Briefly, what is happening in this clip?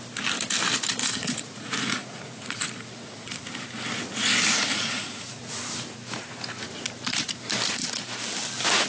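Irregular clicks, knocks and rustling of small Amtrak Acela model train cars being picked up, moved and set down by hand on carpet, with a faint steady low hum underneath.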